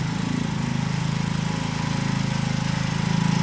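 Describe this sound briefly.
Sears ST16 garden tractor engine running steadily, its note wavering as the load changes, with a few sharp knocks.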